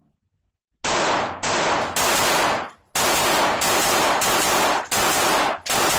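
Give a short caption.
Glock 19X 9mm pistol: the slide snaps forward on the slide release.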